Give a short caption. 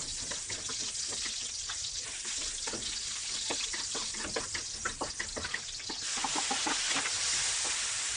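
Chopped aromatics sizzling in hot oil in a wide aluminium wok while a wooden spatula stirs them, scraping and tapping against the pan many times.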